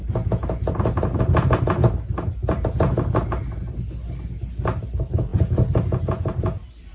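Paintbrush dabbing against a stretched canvas in quick repeated taps, each tap thumping the canvas; the tapping stops near the end.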